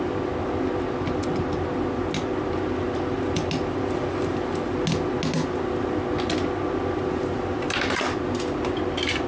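Small metal clicks and taps of airsoft pistol parts being handled and fitted into a Tokyo Marui Hi-Capa frame, scattered and irregular, loudest in short clusters about five seconds in and again around eight seconds. A steady background hum runs underneath.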